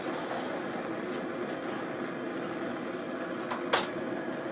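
Homemade 3/4-inch pipe forge burner running, a steady rush of flame, with one sharp clink about three and a half seconds in.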